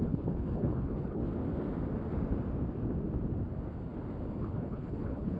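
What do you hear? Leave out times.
Steady wind buffeting the microphone, with small waves breaking and washing up the sand underneath.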